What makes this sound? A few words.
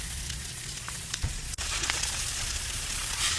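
grilling chicken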